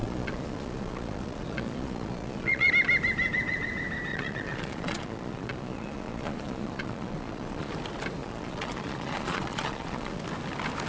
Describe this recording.
Wind in green houses and birds, Zoom H6